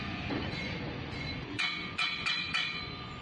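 Four sharp metal-on-metal knocks, each ringing briefly, as a motorcycle wheel and brake drum are set in a lathe. Near the end the lathe starts up with a loud clunk and the wheel begins to spin.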